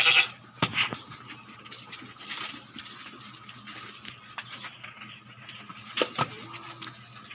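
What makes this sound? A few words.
sheep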